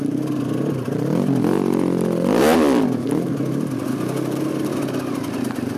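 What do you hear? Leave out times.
Off-road dirt bike engine running at low speed while the bike is ridden slowly, its revs rising and falling with the throttle.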